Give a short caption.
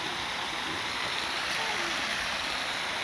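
Steady splashing rush of a swimming pool's fountain jets.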